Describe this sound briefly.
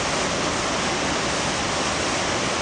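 River water pouring over a weir and churning through a fish pass, a steady, unbroken rush of white water.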